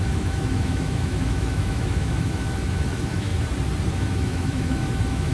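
Steady low rumble of a commercial kitchen exhaust hood's extraction fan running, with a faint steady whine over it.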